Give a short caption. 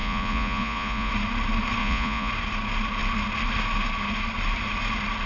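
BMW Z4 Coupé cruising at steady speed.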